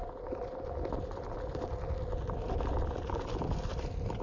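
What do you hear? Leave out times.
Onewheel GT electric board ridden over a dirt forest trail: a steady hum from the board under the rumble of its tyre on dirt, with many small clicks and crackles.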